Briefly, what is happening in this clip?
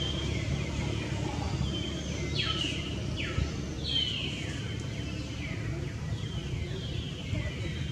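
Forest ambience.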